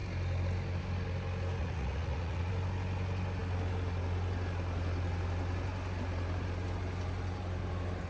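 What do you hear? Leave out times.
Diesel tractor engine running steadily, its note shifting a few times.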